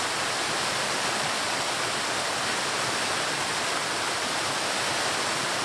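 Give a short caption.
Waterfall cascading over rocks.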